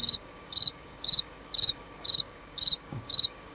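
Crickets chirping in an even rhythm, about two short trills a second: the stock crickets effect laid over an awkward pause after a fumbled line.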